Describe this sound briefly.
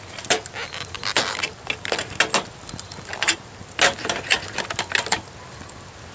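Metal fish tin handled on a campfire grate with a gloved hand: a cluster of sharp metallic clicks and scrapes as it is lifted and set down, the loudest two close together.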